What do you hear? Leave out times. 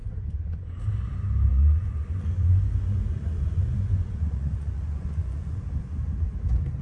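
Low road and engine rumble heard inside the cabin of a car driving through city streets, with scattered clicks and knocks.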